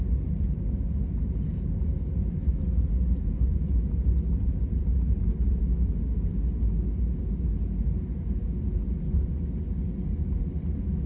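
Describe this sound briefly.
Cabin noise inside an Airbus A320-200 rolling on the ground after landing: a steady low rumble from the engines and the wheels on the pavement.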